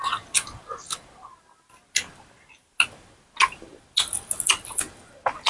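Close-miked chewing and wet mouth clicks of a person eating with the hand, single sharp clicks spaced about half a second to a second apart. About four seconds in comes a quick run of crisp crackles as fresh leafy greens are handled and bitten.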